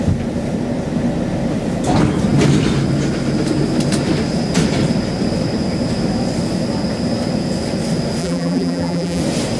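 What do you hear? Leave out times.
Stockholm Metro C20 train standing at a platform, heard inside the car: the steady hum of its onboard equipment.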